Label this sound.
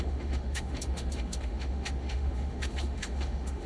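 truck engine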